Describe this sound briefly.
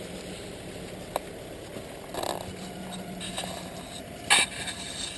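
Off-road 4x4's engine idling with a steady low hum.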